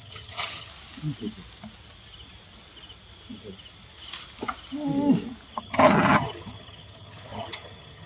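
Steady high-pitched insect chorus droning throughout, with a few short low voice-like sounds over it, the loudest a brief harsh one about five and a half seconds in.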